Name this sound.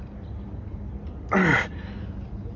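breathing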